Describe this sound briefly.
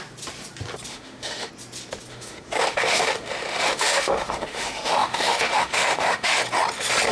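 Scissors cutting through a sheet of fine sandpaper. Quieter rustling as the sheet is handled comes first.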